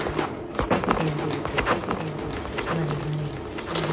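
Several short slurping sips of coffee, over low tones that come and go about once a second.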